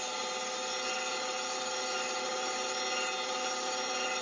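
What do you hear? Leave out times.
Storm Vulcan 15A crankshaft grinder's wheel grinding the tig-welded rear main seal surface of a forged Willys 134 crankshaft, taking light finishing passes down toward 2.310 inches. It is a steady grinding hiss over a whine of several steady tones.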